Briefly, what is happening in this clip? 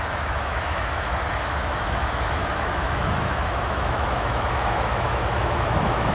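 Norfolk Southern diesel locomotives hauling a double-stack container train past, their engines running under a continuous low rumble of wheels on rail.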